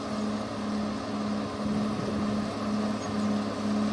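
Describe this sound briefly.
CAT D6R XL crawler bulldozer's diesel engine running under load as the blade pushes soil, with a steady pulsing note.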